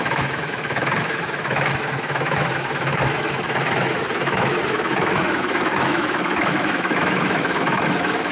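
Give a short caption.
Deutz-Fahr D 7807 C tractor's air-cooled diesel engine running as the tractor drives slowly around.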